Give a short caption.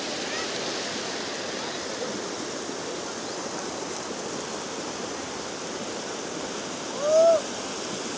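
Kosi river in flood: fast, muddy water rushing past a gravel bank, a steady rush.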